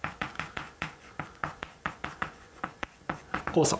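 Chalk writing on a blackboard: a quick run of short taps and scrapes, several strokes a second, as characters are written.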